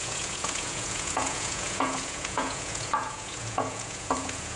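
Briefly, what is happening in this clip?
Sliced onions sizzling as they go into hot coconut oil in a pan, with a wooden spatula knocking against the plate and pan in a string of short taps as it scrapes them in.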